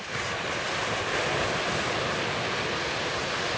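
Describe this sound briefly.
Surf breaking and washing on a sandy shore, with wind buffeting the microphone. The wash swells louder and fades several times.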